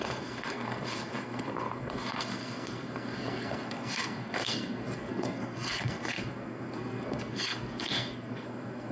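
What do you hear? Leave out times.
Frosted plastic pocket pages and cards in a ring-binder planner being handled: scattered crinkles, taps and rustles as a card is slid into a pocket, over a faint steady low hum.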